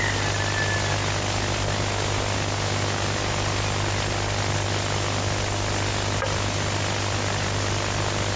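Steady hiss and low hum of an old, worn recording, with no other sound in it; a faint brief whistle near the start and one sharp click about six and a half seconds in.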